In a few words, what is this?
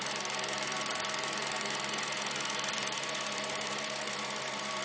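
sewing machine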